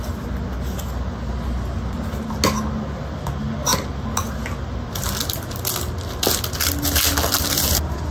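Clear plastic packaging crinkling and rustling as a phone case is handled and pulled from its bag, mostly from about five to eight seconds in. Before that, a few light clicks and taps of small objects being handled on a desk.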